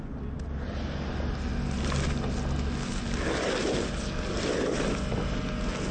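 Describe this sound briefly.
Sharp bangs in two close pairs.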